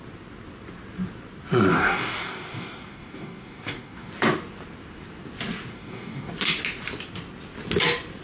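Handling noise from parts of a resin 3D printer, its metal resin tank among them, being picked up and set down: a breathy rustle about two seconds in, then a handful of short sharp clicks and light knocks, the loudest near the end.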